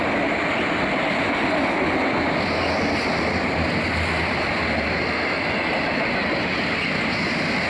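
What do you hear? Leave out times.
Freight train of autorack cars rolling past close by: a loud, steady noise of steel wheels running on the rails that goes on unbroken.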